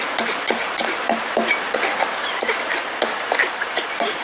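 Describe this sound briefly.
Metal spade chopping and scraping into dry, stony soil and fern litter.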